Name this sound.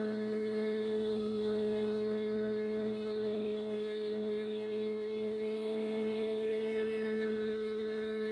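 RC helicopter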